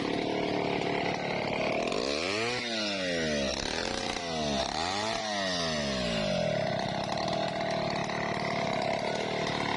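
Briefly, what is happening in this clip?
Stihl 070 two-stroke chainsaw running hard, cutting into a teak trunk at its base.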